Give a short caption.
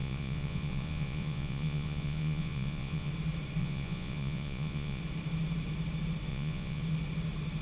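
A light training aircraft's engine and propeller drone steadily in cruise, heard inside the cockpit. The tone is even and constant, with a deep hum and a fainter high whine over it.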